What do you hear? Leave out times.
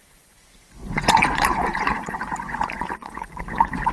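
Gas bubbles gurgling underwater from a rebreather diver, in bursts.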